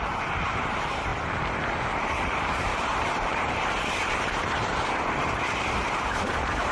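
Distant jet engine noise of an Airbus A321neo with Pratt & Whitney PW1100G geared turbofans on final approach: a steady rushing hiss that swells a little in the middle, over low wind rumble on the microphone.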